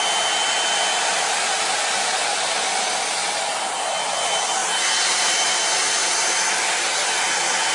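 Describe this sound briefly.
Plavogue one-step hair dryer brush blowing hot air steadily while drying and styling the hair, with a thin high whine that comes and goes over the rush of air. The sound shifts briefly a few times as the brush works through the hair.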